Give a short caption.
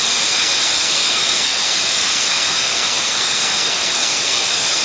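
Fighter jet engines running on the flight line: a steady loud rushing hiss with high whining tones over it.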